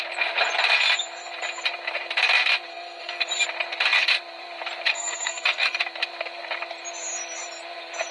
Mine 7 is the only active mine in Longyearbyen and provides the town with coal. The recordings are from in the mine. The noise level inside is immense and I recorded by using contact mics on the different infrastructure connected to the machinery. The field recording is a part of The Cold Coast Archive.